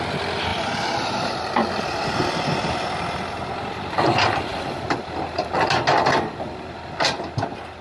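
Kobelco SK120 hydraulic excavator running steadily as it digs in soft mud, with a run of sharp clanks and knocks from about halfway through.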